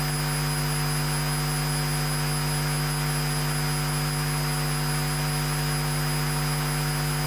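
A low, steady electrical hum: mains hum picked up in the sound feed, a deep buzzing tone with a ladder of higher overtones and a faint thin high whine above it, unchanging throughout.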